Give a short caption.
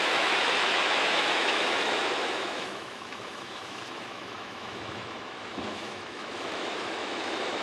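A load of earth and gravel sliding out of a steel tipper trailer body and pouring onto a pile.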